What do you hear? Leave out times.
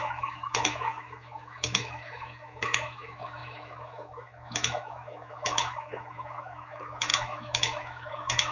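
Irregular clicks of a computer mouse and keyboard.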